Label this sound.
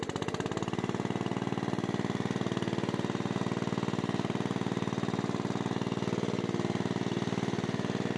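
tractor engine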